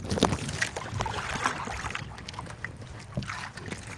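Water lapping against a small wooden outrigger boat, with scattered light knocks and rustles as a catch of small fish is handled in the bottom of the hull.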